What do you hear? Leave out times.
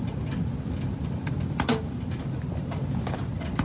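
Wood fire burning in a small tent stove with a glass door.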